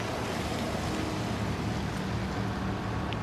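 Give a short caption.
Vehicle engines running.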